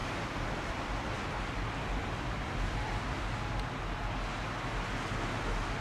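Steady wind noise on the microphone: a constant low rumble with a hiss over it, unbroken throughout.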